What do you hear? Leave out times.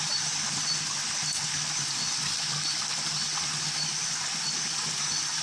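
Steady rushing of running water.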